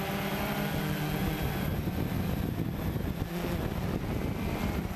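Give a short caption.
Cheerson CX-20 quadcopter's brushless motors and propellers whining at close range, heard from the camera on the drone. The pitch shifts as the throttle changes.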